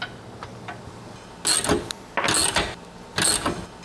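Ratchet wrench clicking in three short runs, starting about one and a half seconds in, as a bolt is tightened through a steel bench bracket.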